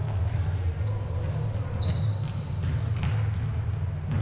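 Indoor basketball game: many short, high-pitched sneaker squeaks on the court floor and a ball bouncing, over a steady low rumble.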